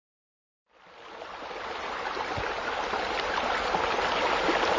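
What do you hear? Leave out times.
Flowing, splashing water.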